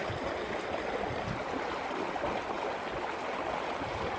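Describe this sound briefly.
Fast, muddy stream rushing steadily through a stone culvert, its strong current churning white over the rocks.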